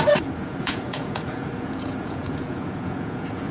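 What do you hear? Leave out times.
Short sharp clicks and clinks of kitchenware over a steady low hum.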